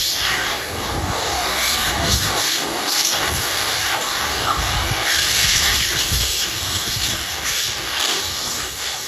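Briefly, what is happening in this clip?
K-9 II high-velocity pet dryer running on both motors with the nozzle fitted, blowing a steady rush of air into a Samoyed puppy's coat to force-dry it after a bath. The noise swells and dips in level without letting up.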